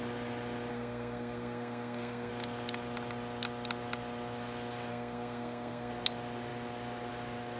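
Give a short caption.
Steady electrical mains hum.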